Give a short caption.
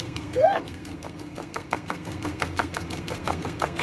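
Wire whisk beating pancake batter in a bowl.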